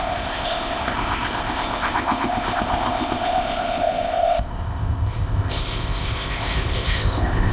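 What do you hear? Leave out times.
A double-deck electric passenger train runs past with a steady whine.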